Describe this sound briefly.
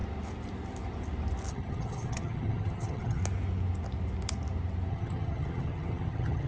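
A cat biting and chewing a crisp multigrain Sun Chip, with scattered small crunches and clicks.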